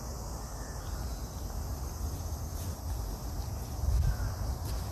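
A steady, high-pitched shrilling of an insect chorus. Under it runs a low rumble, with one soft thump about four seconds in.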